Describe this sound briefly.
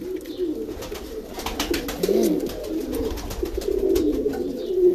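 Domestic pigeons cooing continuously, several low coos overlapping one another.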